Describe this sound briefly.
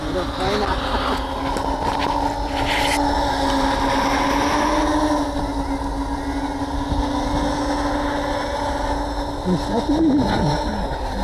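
Small radio-controlled quadcopter's motors and propellers humming steadily in flight.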